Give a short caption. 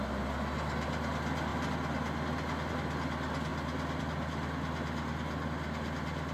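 Tractor engine running steadily as it drives a Verti-Core hollow-tine aerator across turf, punching and pulling soil cores.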